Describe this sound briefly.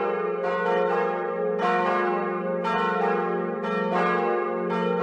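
Full peal of several church bells swinging together, played on a computer bell simulator.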